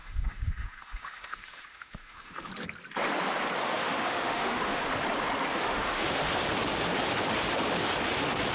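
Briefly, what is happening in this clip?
Small whitewater cascade rushing steadily over rock ledges.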